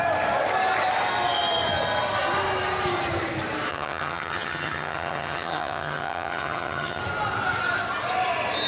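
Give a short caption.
Echoing sports-hall ambience at a volleyball match: overlapping voices and shouts of players and spectators, with scattered thuds of balls bouncing on the wooden floor and a few short high squeaks.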